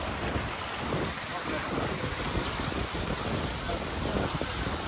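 Snowmelt runoff rushing over flooded grassland: a steady, loud rush of muddy, foaming water.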